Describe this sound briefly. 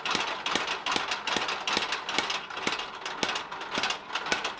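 A mechanical power hammer pounds red-hot bearing steel on an anvil in a fast, continuous run of strikes.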